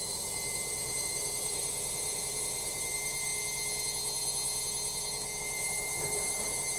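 Logik front-loading washing machine in its final spin, running noisy with a steady, high-pitched whine from the motor and drum.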